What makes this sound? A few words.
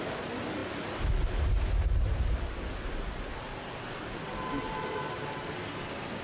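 microphone noise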